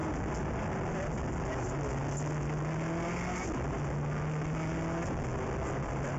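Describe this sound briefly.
Rally car engine under hard acceleration.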